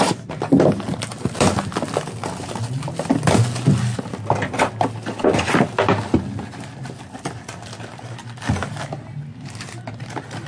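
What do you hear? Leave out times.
Clear plastic shrink-wrap being torn and crinkled off a cardboard trading-card box, in irregular sharp crackles.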